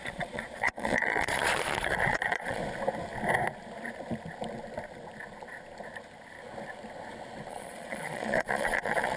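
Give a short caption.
Shore-break surf breaking and washing around a kayak's hull.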